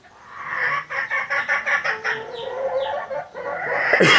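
Chicken clucking in a quick run of short calls. A sudden loud cry with falling pitch follows near the end.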